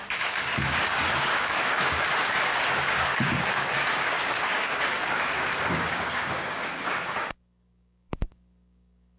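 Audience applauding steadily, cutting off abruptly about seven seconds in; a brief double click follows, then near silence.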